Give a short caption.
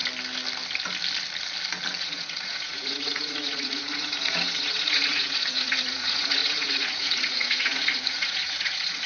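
Grape pakoras in gram-flour batter deep-frying in hot oil in a metal kadhai, a steady sizzle, with a few light scrapes and clicks of a metal slotted spoon as they are turned.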